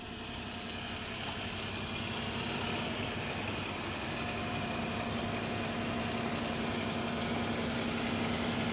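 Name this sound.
truck engine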